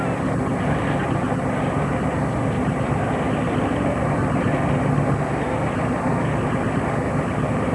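A steady engine rumble with a faint murmur of voices over it.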